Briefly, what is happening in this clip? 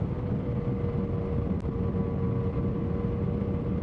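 2021 Yamaha XSR900's inline three-cylinder engine running at highway speed over a steady rush of noise.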